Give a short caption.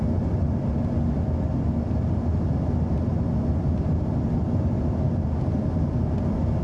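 Aircraft engines droning steadily, heard from inside the passenger cabin.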